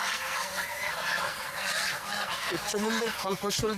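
A flock of farm ducks quacking together in a dense, chattering clamour, with a man's voice coming in over it near the end.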